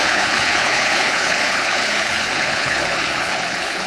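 Audience applauding, a fairly quiet, even patter of many hands that fades slightly toward the end.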